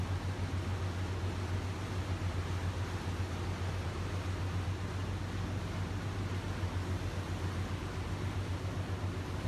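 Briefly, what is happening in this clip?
Motor boat's engine running steadily under way, a constant low drone, with the rush of the churning wake and water along the hull.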